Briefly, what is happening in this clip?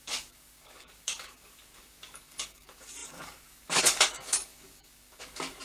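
Small metal hand tools clinking and tapping as they are handled.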